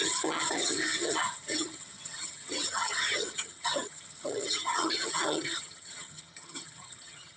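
Wooden spatula stirring a thick, wet curry of pumpkin and soya chunks in a metal kadhai: irregular squelching strokes, with the spatula scraping against the pan.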